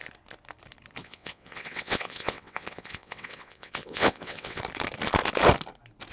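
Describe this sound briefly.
A foil Topps Chrome trading-card pack being torn open and its wrapper crinkled by hand, a dense run of crackling and rips.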